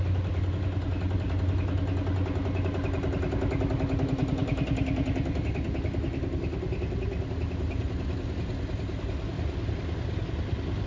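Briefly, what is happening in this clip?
Vintage farm tractors driving slowly past one after another, their engines running with a low, steady beat that grows louder as each one comes close.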